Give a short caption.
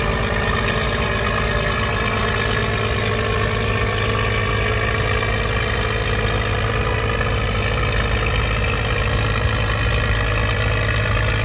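Heavy diesel boat engine running steadily, its pitch drifting slowly lower.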